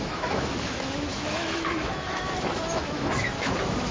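Wind buffeting the microphone on a moving boat, heard as a steady crackling rush with low rumble, over choppy harbour water splashing.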